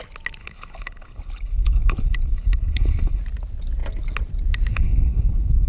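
Crucian carp flapping against the floor of an inflatable PVC boat after being swung in on the line, with scattered clicks and knocks from handled tackle. From about one and a half seconds in, the flapping becomes a loud, fast, low drumming and is the loudest sound.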